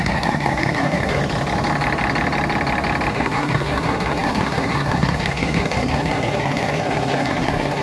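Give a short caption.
Scania K380 coach's diesel engine idling steadily while parked.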